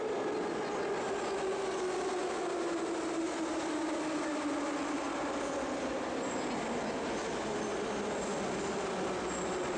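Metro train running at the station platform, a loud steady rumble with a motor whine that falls slowly and steadily in pitch as the train slows.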